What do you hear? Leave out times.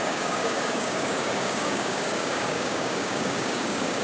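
Steady, even hiss of steam from a live steam model locomotive.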